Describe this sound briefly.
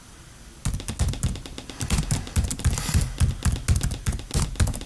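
Typing on a computer keyboard: a steady stream of key clicks.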